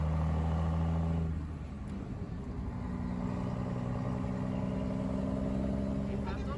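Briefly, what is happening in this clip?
Scania L110 'Jacaré' truck's six-cylinder diesel engine heard from inside the cab, pulling up through the gears.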